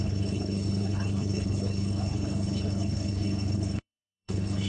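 A steady idling engine hum with a fast, even throb. The sound cuts out completely for about half a second near the end.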